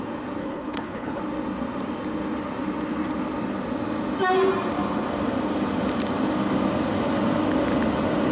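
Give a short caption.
A pair of WAG-7 electric locomotives running light, growing steadily louder as they approach and pass, with a steady low hum over the rumble of wheels on rail.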